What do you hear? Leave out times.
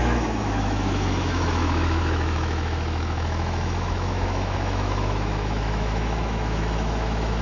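Orchard tractor's diesel engine running steadily, heard up close from on the tractor.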